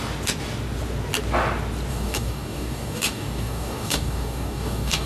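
Sharp light clicks about once a second, slightly uneven, from trading cards being snapped one behind another as a stack is gone through by hand, with a brief soft slide about one and a half seconds in.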